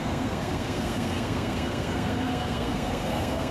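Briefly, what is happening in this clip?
Seoul Subway Line 4 electric train running through the station without stopping, with a steady rumble of wheels on rail.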